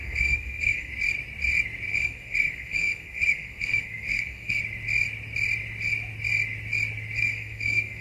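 A cricket chirping steadily, about two and a half short chirps a second, over a faint low hum; it stops suddenly near the end.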